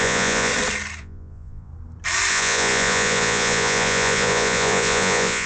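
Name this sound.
electric chainsaw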